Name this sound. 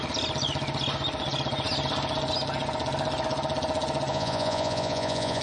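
motorcycle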